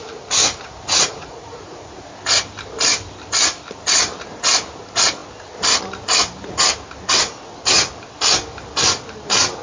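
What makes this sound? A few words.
spray can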